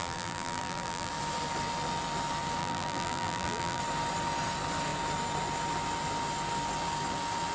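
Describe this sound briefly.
Automatic pad printing machine for pen barrels running: a steady, dense mechanical noise from its feeders and rollers, with a constant high whine.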